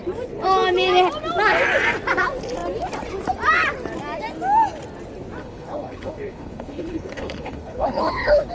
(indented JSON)
{
  "title": "Maastricht, Pays-Bas - Children playing with bubbles",
  "date": "2018-10-20 15:30:00",
  "description": "A street artist produces a colossal amount of bubbles. A swarm of children is trying to catch it. Some have full of dishwasher soap on their hair !",
  "latitude": "50.85",
  "longitude": "5.69",
  "altitude": "52",
  "timezone": "Europe/Amsterdam"
}